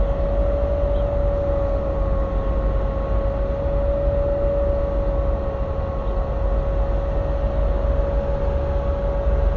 Hangar à Bananes, Boulevard des Antilles, Nantes, France - A compact street sweeper is cleaning the Ground, Hangar A Bananes, Nantes